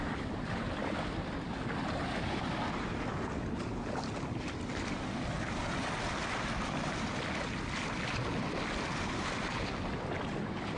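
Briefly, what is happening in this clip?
Small waves washing and splashing in the shallows right at the microphone, with gusts of wind buffeting the microphone.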